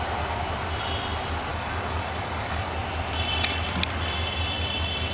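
Diesel locomotive idling with a steady low rumble, with a high trilling sound coming and going over it.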